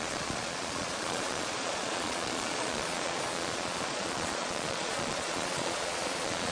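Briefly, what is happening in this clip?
Steady rushing of sea surf and shallow water washing over a reef, an even hiss with no distinct breaks.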